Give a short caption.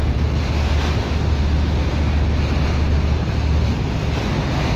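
Wind buffeting the microphone and water rushing past a moving boat, over the steady low drone of its engine.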